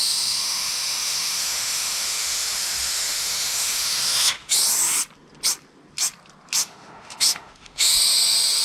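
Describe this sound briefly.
Aerosol spray paint can hissing in long continuous sprays broken by brief pauses.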